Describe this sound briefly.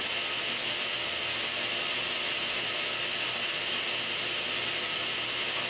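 Benchtop table saw running steadily while a crosscut sled carries the board through the blade for angled dovetail cuts.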